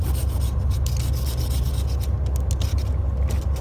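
Hand pruning saw cutting through a live tree branch in quick back-and-forth strokes, the teeth rasping in the wood, with a few short pauses. This is the weight-removing cut that lets the branch drop.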